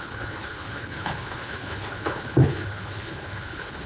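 Ground spices frying quietly in coconut oil in a pan, with a few knocks of a spoon against the pan as the masala is stirred; the loudest knock comes a little past halfway.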